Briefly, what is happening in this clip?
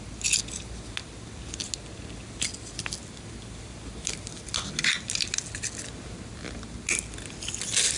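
Plastic lipstick cases being handled: caps pulled off and tubes twisted and tapped, giving scattered sharp clicks and brief scraping rustles.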